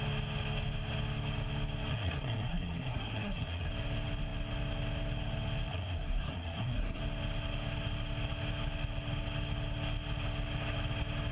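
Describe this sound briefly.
A small boat's motor running while underway, with a heavy low rumble from wind and water.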